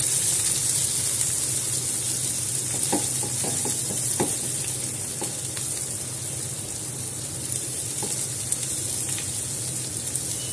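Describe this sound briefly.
Chopped onions sizzling as they fry in hot oil in a kadai, stirred with a wooden spatula.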